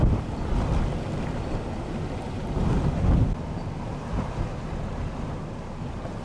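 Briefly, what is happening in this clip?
Tropical storm winds buffeting the microphone in several heavy gusts over a steady rush of wind and choppy storm-surge water.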